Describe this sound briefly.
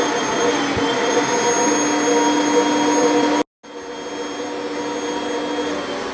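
Upholstery vacuum motor running as a vibrating vacuum head is worked over a fabric sofa.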